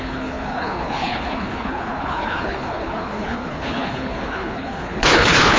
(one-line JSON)
{"title": "Baishatun, 苗栗縣通霄鎮 - Walk through the alley", "date": "2017-03-09 11:10:00", "description": "Matsu Pilgrimage Procession, Crowded crowd, Fireworks and firecrackers sound, Walk through the alley in the village", "latitude": "24.57", "longitude": "120.71", "altitude": "7", "timezone": "Asia/Taipei"}